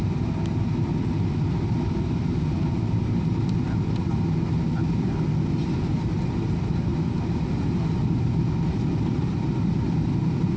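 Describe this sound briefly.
Steady cabin roar inside a Boeing 777-300ER descending on approach.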